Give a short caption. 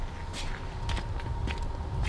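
Footsteps crunching on gravel as a person walks at an even pace.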